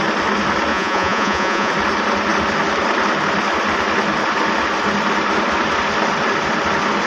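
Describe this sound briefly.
Powerloom mill machinery running: a loud, steady, unbroken mechanical din with no pauses.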